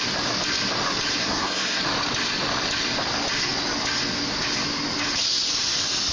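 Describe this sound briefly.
Plastic bag-making machine running continuously.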